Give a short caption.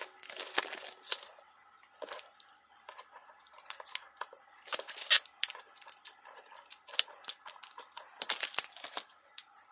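Router packaging being opened by hand: plastic and tape tearing and crinkling.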